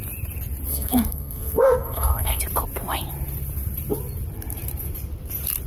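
A puppy giving short vocalisations: a falling yelp about a second in, then a louder bark just before two seconds in.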